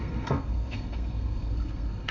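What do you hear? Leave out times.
A metal fork scraping chopped red onion off a wooden chopping board into a frying pan.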